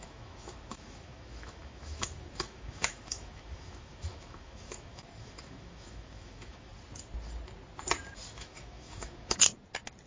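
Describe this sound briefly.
Photocards being slid into plastic card sleeves and handled.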